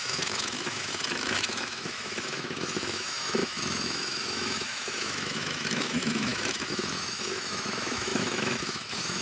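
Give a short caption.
Cordless drill spinning a paddle mixer through thin-set mortar in a plastic bucket. The motor starts at once and runs steadily, its whine wavering slightly in pitch as the load changes.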